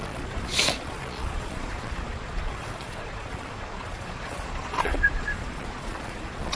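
Wind rumbling on the microphone over a steady outdoor hiss, with rustling of dry grass, louder about half a second in and again about five seconds in.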